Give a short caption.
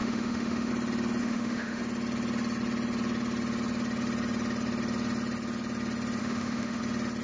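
Machinery running steadily with an even, unbroken drone.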